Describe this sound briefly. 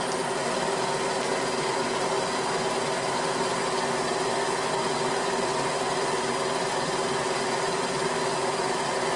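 Film projector running: a steady mechanical whir with a few held tones over a hiss.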